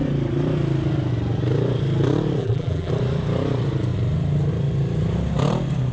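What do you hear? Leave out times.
Side-by-side UTV engine running and being revved repeatedly as it crawls over a rock ledge.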